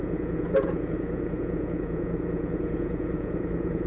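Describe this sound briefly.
Heavy truck's diesel engine running steadily in the cab.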